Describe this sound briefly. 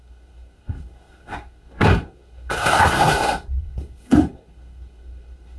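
Steel bricklaying trowel knocking and scraping on bricks and wet mortar: a handful of sharp taps.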